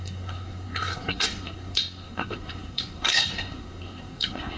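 Soft clinks of a metal spoon against clam shells and a plate, about half a dozen short clicks scattered over a few seconds, with faint sounds of chewing.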